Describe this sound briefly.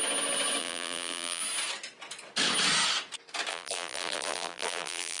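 Metal dryer duct being handled and fitted overhead: rustling, scraping and clattering in several bursts.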